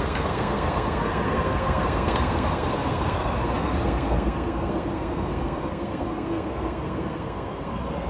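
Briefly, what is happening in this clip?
Trams running past on street track: a steady rumble of wheels and motors.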